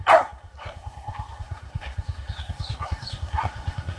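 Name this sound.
motorbike engine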